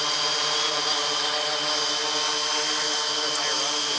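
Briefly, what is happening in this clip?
3DR X8+ octocopter's eight counter-rotating propellers and motors running steadily in a hover. It makes a constant whine and buzz, with several fixed tones that hardly change pitch.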